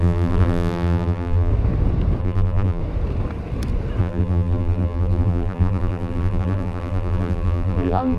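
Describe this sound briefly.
Wind buffeting an action camera's microphone while riding a bicycle, with road noise.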